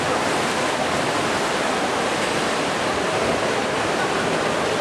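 Steady, even din of an indoor swimming pool hall: water splashing and a murmur of voices blending into one echoing wash of noise.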